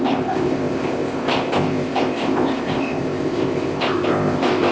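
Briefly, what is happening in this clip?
Toyama Chiho Railway 17480 series electric train (ex-Tokyu 8590 series) running along the line: wheels clicking over rail joints in a repeating clickety-clack.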